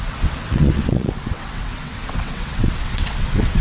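Wind buffeting the microphone in irregular low gusts, with rustling handling noise as the camera is moved.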